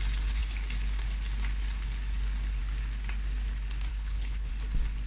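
Beaten egg poured over potatoes, sucuk and vegetables sizzling steadily in oil in a frying pan on low heat, with faint scattered crackles. A single soft knock comes about five seconds in.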